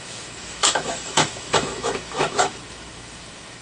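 Mechanism of an opened-up Panasonic hi-fi stereo VCR clicking and ticking as it runs a tape, several irregular clicks in the first two and a half seconds, the loudest two about a second in and one and a half seconds in.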